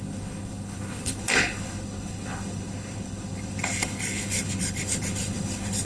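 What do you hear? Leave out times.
Hands handling a small crocheted piece and its yarn: soft rubbing and rustling of yarn against fingers.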